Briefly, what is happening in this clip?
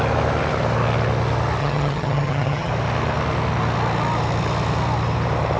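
Light propeller aircraft engine running with a steady drone.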